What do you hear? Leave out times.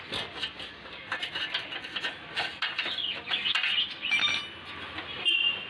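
Metal clicks and clinks of a 19 mm wrench working on a motorcycle's rear axle nut.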